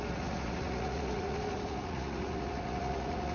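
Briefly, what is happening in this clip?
Concrete transit mixer truck's diesel engine idling steadily while the operator sets the drum control lever for washing the drum.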